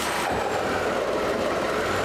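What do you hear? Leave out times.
Electric jigsaw running steadily as it cuts through a wooden floorboard, with a faint high whine that wavers slightly in pitch.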